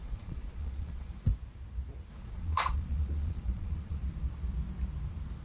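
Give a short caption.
Dual 1218 turntable going through its automatic start cycle.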